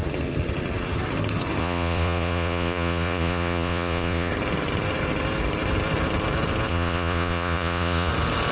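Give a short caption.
Radio-controlled model helicopter's nitro engine running on the ground and spooling up the rotor.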